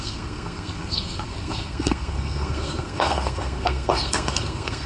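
A few short, sharp plastic clicks and knocks as a portable tyre inflator and its power pack are handled and set up, with faint bird chirps in the background.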